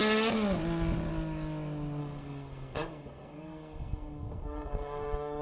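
Triumph 955i motorcycle's three-cylinder engine through a baffled Wolf aftermarket underseat exhaust, running hard at speed. The note drops and fades about half a second in, there is a sharp crack about two and a half seconds in, and then the engine note climbs in pitch again more faintly before stopping near the end.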